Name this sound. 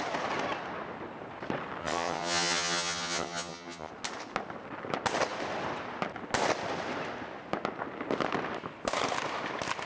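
fireworks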